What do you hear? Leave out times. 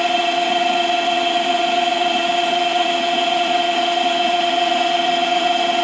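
Steady hum of a welding fume extractor's blower running.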